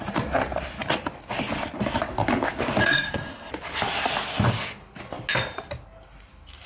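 Cardboard box of a ceramic appetizer set being handled and opened: scraping, tapping and sliding cardboard, with two sharp ringing clinks of ceramic bowls knocking together, about three and five seconds in.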